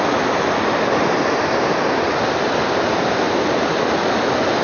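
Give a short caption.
Steady, unbroken rush of flowing floodwater.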